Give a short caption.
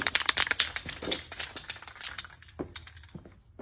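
Aerosol can of Dupli-Color engine paint.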